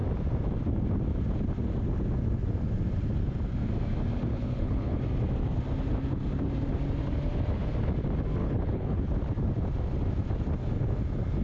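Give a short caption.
Wind rushing over the microphone while riding a BMW S1000XR motorcycle. Its inline-four engine runs underneath.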